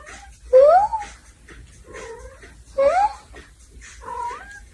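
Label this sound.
cat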